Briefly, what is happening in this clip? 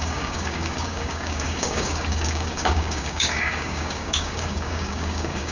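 Pot of aged-kimchi pork-bone stew simmering on a portable gas burner, a steady bubbling hiss.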